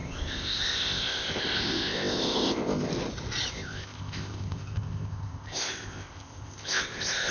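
Arrma Kraton EXB 1/8-scale RC truggy's brushless motor whining as it speeds up, the pitch rising and then holding steady for a few seconds, over the crunch of its tyres on gravel. Near the end come two rushes of noise as the truck spins its tyres and sprays stones.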